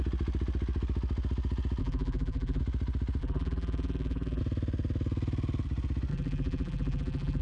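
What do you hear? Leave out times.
Yamaha dirt bike engine running low and steady, with a few step changes in pitch.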